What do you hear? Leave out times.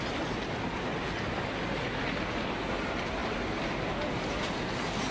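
Surging floodwater rushing and churning, a loud, steady noise without a break.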